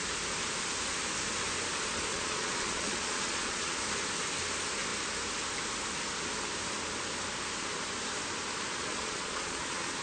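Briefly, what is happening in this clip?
Waterfall pouring into a vertical limestone pit cave: a steady rushing hiss of falling water.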